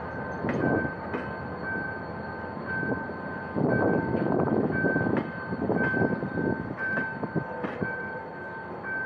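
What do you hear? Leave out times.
GM GT22CW-2 diesel-electric locomotive, with its EMD 645 twelve-cylinder two-stroke diesel, rumbling past while hauling passenger coaches; the wheels clack over rail joints, with some squeal. A steady repeating beep, a level-crossing warning signal, sounds throughout.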